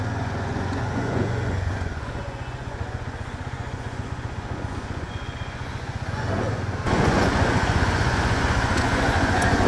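Bajaj Dominar 400's 373cc single-cylinder engine running at low revs, its firing pulses heard throughout. About seven seconds in, a louder rushing noise joins it.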